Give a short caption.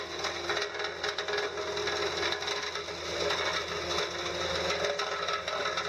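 Brown Raptor prototype forestry mulching head, driven by a 13 GPM hydraulic motor on a CAT 305.5 mini excavator, spinning and chewing through saplings and brush, with splintering, cracking wood over the steady hum and whine of the excavator's engine and hydraulics.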